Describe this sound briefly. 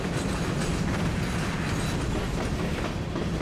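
Empty covered hopper cars of a freight train rolling past, with a steady rumble and wheels clicking over the rail joints.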